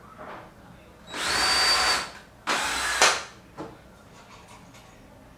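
Cordless drill running into a wooden slat in two bursts of about a second each, the first with a steady high whine, the second ending sharply; a few light knocks of handling around them.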